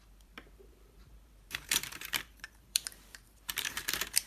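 Lipstick tubes clicking and clattering against one another as a hand rummages through a wire basket full of them, in quick irregular clusters starting a little under two seconds in.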